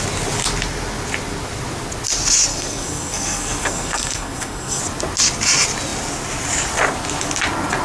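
Paper pages of a comic book being turned by hand: a short, crisp flick and rustle every second or two.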